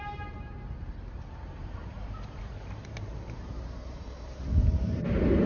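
Steady street-traffic rumble with a short car-horn toot near the start and a louder passing vehicle near the end. Faint clicks of a cat crunching dry kibble.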